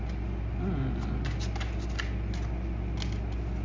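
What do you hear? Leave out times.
Tarot cards being drawn from a deck and laid down on a wooden desk: scattered short clicks and soft slaps over a steady low hum.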